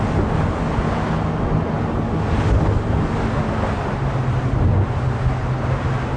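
A boat's engine running under wind buffeting the microphone and water rushing and slapping along the hull as the boat crosses the swells side-on, rocking side to side. The engine note steps up a little about three and a half seconds in.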